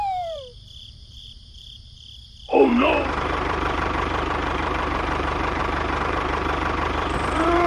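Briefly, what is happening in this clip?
A tractor engine runs steadily.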